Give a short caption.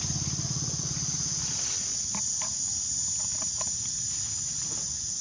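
Steady high-pitched insect buzzing from an insect chorus.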